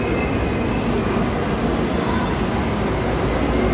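Southern Shorthaul Railroad P-class diesel locomotive running as it moves slowly into the platform, a steady low engine drone.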